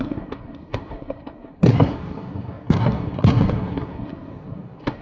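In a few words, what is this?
fireworks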